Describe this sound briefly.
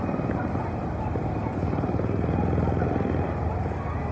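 Wind buffeting the microphone outdoors.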